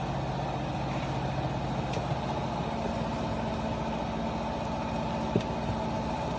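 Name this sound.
hydraulic baler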